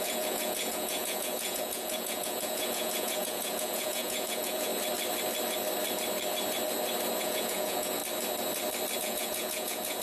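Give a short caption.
Gear hob on a Rivett 608 lathe cutting a 15-tooth Delrin gear blank, with the stepper motor and belt drive turning the blank. The machine runs with a steady hum and a fast, even pulsing.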